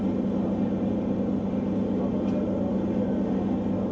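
A steady low mechanical hum, holding even throughout.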